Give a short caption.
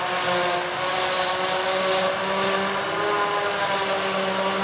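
Claas Jaguar 840 self-propelled forage harvester chopping grass, its engine and chopping cylinder giving a steady whine of several tones, with a tractor running alongside.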